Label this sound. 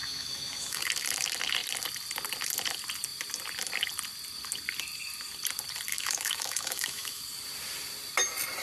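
water pouring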